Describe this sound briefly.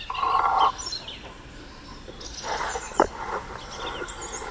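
Birds chirping on and off over a quiet outdoor background.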